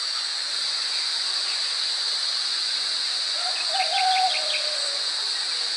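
A steady, high-pitched insect chorus, with a short call, most likely from a bird, about four seconds in.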